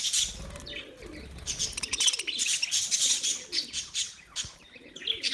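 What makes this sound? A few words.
budgerigar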